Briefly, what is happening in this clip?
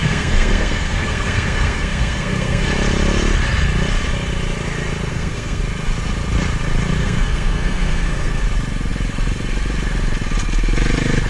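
Dirt bike engine running under way on a trail ride, its pitch rising and falling with the throttle.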